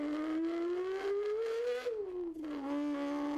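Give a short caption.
A man imitating a Formula 1 car's V12 engine with his mouth: a loud buzzing vocal tone that climbs in pitch and drops back again and again, like an engine revving up through the gears.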